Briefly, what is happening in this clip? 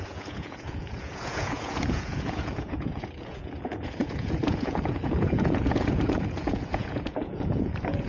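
Mountain bike riding over a rocky trail covered in dry leaves: a continuous rush of tyres crunching through leaves, with the bike rattling and sharp knocks as it hits rocks.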